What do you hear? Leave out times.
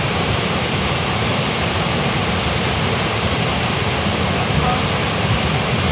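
Steady roar of Goðafoss, a large waterfall, as an even rushing noise, with a low rumble of wind buffeting the microphone underneath.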